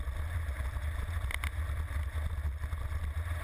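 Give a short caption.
Wind rushing over a handlebar-mounted camera's microphone on a road bike descending at high speed: a steady low rumble that never lets up.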